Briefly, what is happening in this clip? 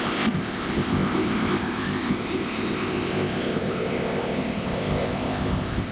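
Wohlenberg B800B CNC deep-hole boring lathe running under power: a loud, steady mechanical drone from its motors and drives.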